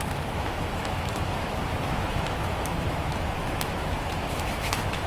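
Campfire of wet wood burning, with scattered sharp pops and crackles over a steady low hiss.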